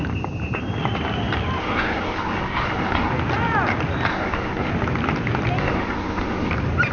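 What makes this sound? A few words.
whistle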